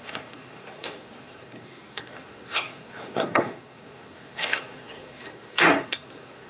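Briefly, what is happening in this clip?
Table saw running and cutting wooden blocks, a steady motor hum under the noise of the blade in the wood.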